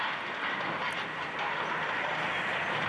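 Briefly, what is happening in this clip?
Hydraulic demolition excavators tearing into a concrete office building: the diesel engines run steadily under a continuous rumble and clatter of breaking concrete, metal and falling debris. A few louder crashes stand out.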